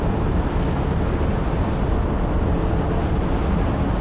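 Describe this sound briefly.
Passenger ferry's engine running with a steady low drone and rush of noise.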